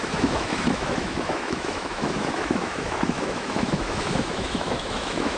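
Wind rushing over the microphone carried on a horse being ridden at speed: a steady, noisy rush with many short, uneven low thumps through it.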